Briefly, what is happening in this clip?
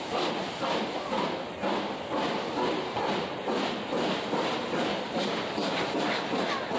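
Steam locomotive exhaust chuffing as the train pulls away, over a steady hiss of steam.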